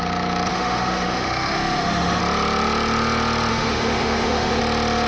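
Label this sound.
steam engine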